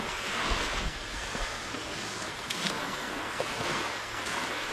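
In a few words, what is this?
lake waves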